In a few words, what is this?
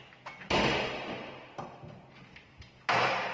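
cabinet door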